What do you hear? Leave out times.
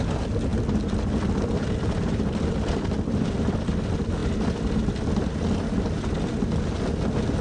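A truck driving along a dirt road, heard from inside the cab: a steady low rumble of engine and tyre noise.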